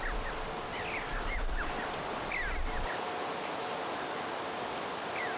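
Outdoor mountain ambience with small birds giving short, high chirps again and again over a steady hiss. A low rumble drops out about two and a half seconds in.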